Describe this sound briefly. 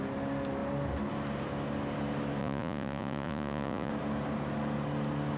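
Hyundai Genesis Coupe 2.0's turbocharged four-cylinder engine running steadily on a downhill run.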